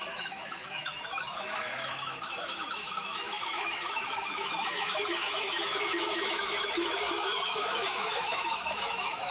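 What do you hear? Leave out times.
Many neck bells on a running flock of sheep, clanking and jangling together without a break.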